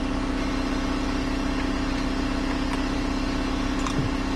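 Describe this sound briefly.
Scattered small metal clicks and knocks of a screwdriver working chainsaw muffler bolts.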